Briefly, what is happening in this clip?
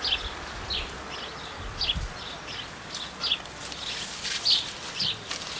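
Small birds chirping over and over in short high notes, with a few low rumbles.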